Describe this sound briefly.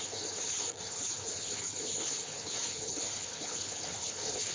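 Pressurised steam jetting from a handheld steam-hose nozzle: a continuous hiss that swells louder several times as the jet is moved about.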